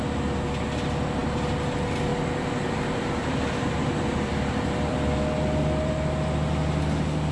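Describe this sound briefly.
Inside the cabin of a 2007 New Flyer D60LFR articulated bus under way: its Cummins ISM diesel and Allison B500R six-speed automatic transmission run at a steady speed, giving a steady drone with a few held tones.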